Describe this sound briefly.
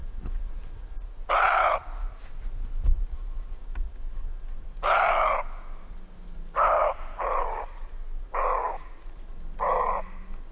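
Roe deer barking.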